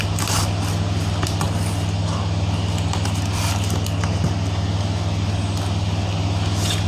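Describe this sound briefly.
Scattered light plastic clicks and taps as a replacement keyboard is handled and pressed into place in an HP ProBook 440 G5 laptop, over a steady low hum.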